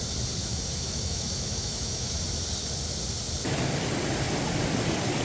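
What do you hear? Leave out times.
Mountain stream water running over granite boulders.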